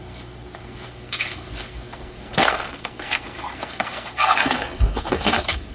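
Small red plastic model kit parts on their sprues clicking and rattling as they are handled and set down on a cutting mat: a sharp click about halfway through and a longer run of rattling clicks near the end.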